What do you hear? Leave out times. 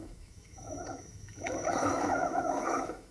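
1/10-scale Axial SCX10 rock crawler crawling in stop-start spurts over sticks and dry leaves, its tires crunching and scraping through the debris, with a faint high whine from the drivetrain.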